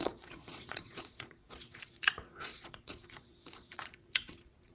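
Close-up crunching and chewing of hard candy-coated chocolate discs from an MRE, irregular crunches with two sharper cracks, about two and four seconds in.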